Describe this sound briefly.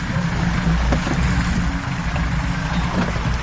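Off-road vehicle's engine running at low speed as it crawls along a muddy, rocky trail, the low rumble rising and falling, with a few louder bursts of noise from the rough ground along the way.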